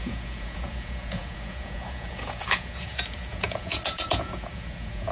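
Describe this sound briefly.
Ratchet of a torque wrench clicking in short runs of four or five clicks, with single clicks between, as the flywheel nut of a chainsaw is tightened down.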